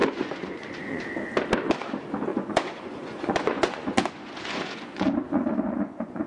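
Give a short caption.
Many fireworks going off at once: a dense, unbroken run of bangs and crackles over a steady rumble of more distant bursts.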